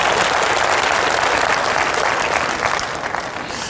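A congregation applauding, a steady patter of many hands clapping that dies away in the last second.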